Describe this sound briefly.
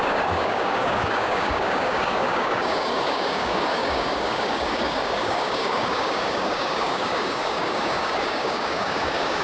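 Steady rushing of a flowing river.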